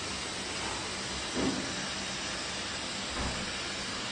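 LPG gas burner under a pressure cooker hissing steadily, with two soft knocks from the cookware about one and a half and three and a half seconds in.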